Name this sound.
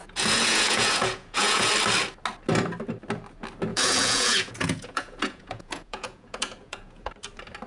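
electric screwdriver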